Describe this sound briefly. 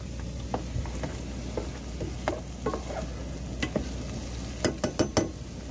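Food sizzling in a pan over a camp stove.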